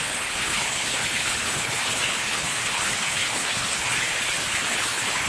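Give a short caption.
Steady rain falling, an even hiss with no single drops or knocks standing out and no change in strength.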